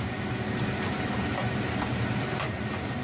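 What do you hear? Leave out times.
Steady mechanical hum of kitchen noise.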